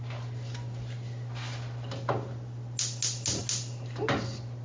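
Gas stove burner's spark igniter clicking: four sharp clicks, about four a second, about three seconds in, over a steady low hum.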